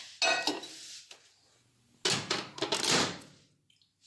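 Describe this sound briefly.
A few knocks and clatters as a bowl is set into a Samsung microwave oven and the door is shut.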